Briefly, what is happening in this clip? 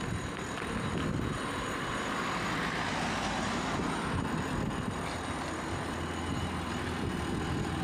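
Level-crossing warning bells ringing steadily as a thin, high, continuous tone, with cars driving over the crossing and engines running while they wait.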